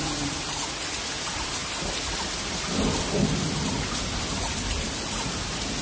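Steady heavy monsoon rain, an even hiss of rain falling, with a brief low rumble swelling about two and a half seconds in.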